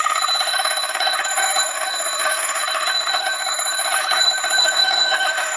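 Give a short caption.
The mechanical alarm of a 1901 Ansonia clock going off: its hammer rattles very rapidly against the bell in one continuous ring.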